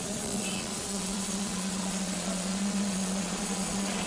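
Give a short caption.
5-axis CNC machine's spindle running with a steady high hum and hiss as it carves a block held in a vise.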